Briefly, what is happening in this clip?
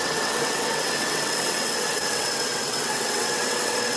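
AEG Hygienic 5000 cordless stick vacuum running with a steady high motor whine.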